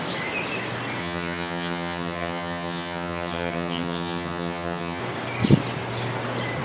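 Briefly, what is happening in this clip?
Outdoor ambience: small birds chirping now and then over a steady low hum and background noise.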